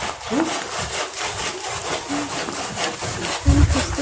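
Hand saw cutting through a live tree branch in quick, even back-and-forth strokes.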